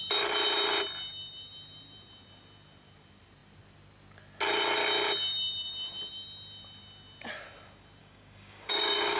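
Telephone bell ringing three times, each ring under a second long and about four seconds apart. A high ringing tone lingers after each ring.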